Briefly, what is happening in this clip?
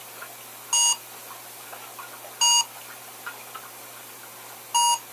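Smartphone barcode-scanner app beeping each time it reads a DVD case's barcode in multi-scan mode: three short, bright beeps.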